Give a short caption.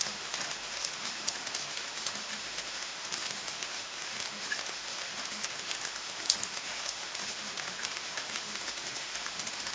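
Steady rain falling, an even wash of rain noise with many sharp individual drop taps scattered through it.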